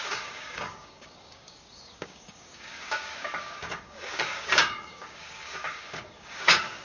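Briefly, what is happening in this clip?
Smith machine bar sliding up and down its guide rods.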